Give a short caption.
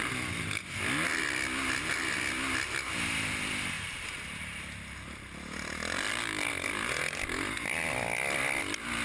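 Motocross dirt bike engine heard from the rider's helmet, revving hard and falling off again and again as it accelerates out of corners and shifts along the track.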